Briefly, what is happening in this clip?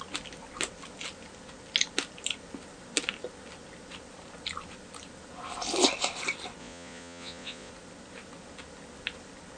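Close-miked eating sounds of watermelon punch with ice: soft, scattered crunches and wet chewing.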